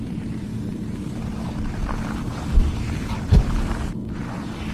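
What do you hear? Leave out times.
A steady low hum, broken by a few sharp knocks and clicks.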